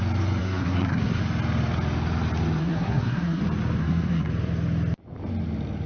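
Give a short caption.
PzH2000 self-propelled howitzer on the move: its diesel engine runs loudly and steadily with a deep hum, along with its tracks.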